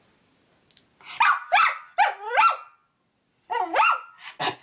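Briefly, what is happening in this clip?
Small dog barking excitedly in short, sharp barks.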